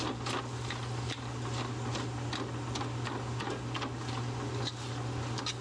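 A metal ladle clacking and scraping against a steel wok as it crushes frying tofu, in quick irregular strokes, over a steady low hum.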